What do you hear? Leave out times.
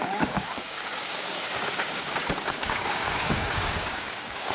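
A large tree, just cut through with a chainsaw, falling through the surrounding bamboo and brush: a long rush of crackling, snapping branches and rustling leaves.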